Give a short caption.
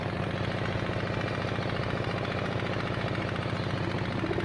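An engine running steadily at idle, with a rapid, even chugging.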